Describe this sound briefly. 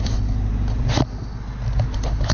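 Enclosed generator set's engine running steadily, a low, even hum.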